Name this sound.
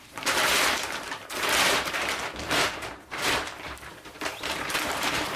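tote bag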